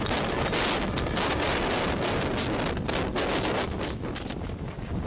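Falcon 9 first stage's nine Merlin 1D engines during ascent: a continuous rumbling noise full of rapid crackle, growing slightly fainter near the end.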